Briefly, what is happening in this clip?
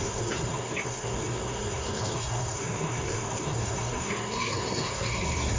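Motor oil from a quart bottle trickling faintly down through a stripped Grand Am GT cylinder head toward the bottom of the engine, over a steady high chirring of crickets, with a few low bumps and clicks.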